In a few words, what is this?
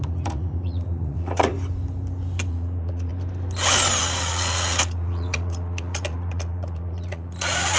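cordless drill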